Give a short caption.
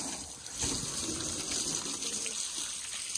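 Water from a garden hose spraying a car's rear bumper and running off it, splashing steadily onto wet pavement.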